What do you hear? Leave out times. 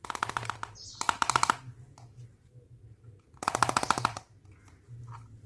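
Small plastic toy kitchen pieces clicking and clattering as they are handled and set down on a table, in scattered clicks and short rattles.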